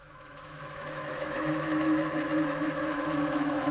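A steady hum of several held tones that swells up over the first two seconds and then holds level.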